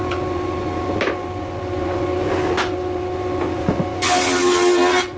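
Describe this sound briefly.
A steady machine hum with a few light wooden knocks as the timber frame pieces are handled.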